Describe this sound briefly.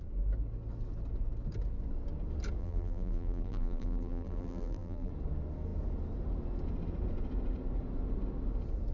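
Road noise inside a pickup truck's cabin while driving.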